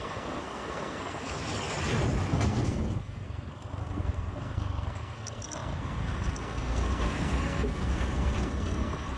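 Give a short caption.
A motor vehicle on the move along a highway.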